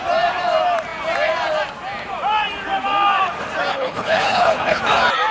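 People's voices talking and calling out, one phrase after another with short gaps.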